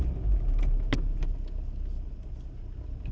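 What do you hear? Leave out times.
1997 Jeep Cherokee XJ's 2.5 turbo diesel engine working off road.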